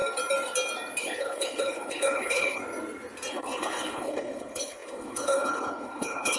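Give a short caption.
Bells worn by a grazing flock of sheep, clanking and ringing irregularly as the animals move and feed.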